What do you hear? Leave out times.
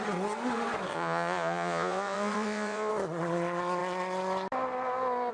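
Rally cars' engines revving hard through a tight bend, the pitch rising and falling with throttle and gear changes. The sound breaks off abruptly several times as one car's pass gives way to another's.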